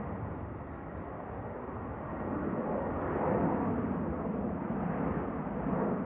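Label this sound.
jet airliner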